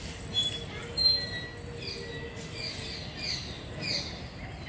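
Small birds chirping: quick, falling chirps repeat several times a second, with a short, louder high note about a second in.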